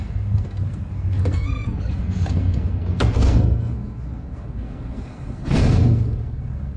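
A heavy building door being opened with a brief squeak, then two heavy thuds about two and a half seconds apart as the door swings shut.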